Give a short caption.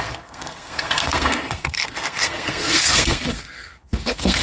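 Corrugated cardboard box flaps and packing being handled.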